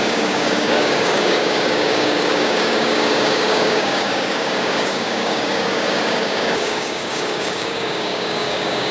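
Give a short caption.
Angle grinder cutting the steel underbody of a van's body shell: a steady motor whine over a grinding hiss.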